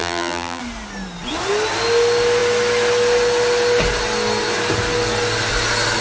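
Vacuum cleaner motor running with a steady whine and a loud rush of air. Early on its pitch sinks as the motor slows, then it spins back up to full speed about one and a half seconds in and runs steadily, with a couple of faint low thumps midway.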